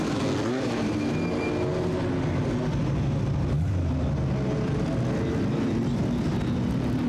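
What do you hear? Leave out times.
Several historic racing-car engines, among them a Porsche 908/03's flat-eight, running loud as the cars pull away and drive past one after another, their revs repeatedly rising and falling.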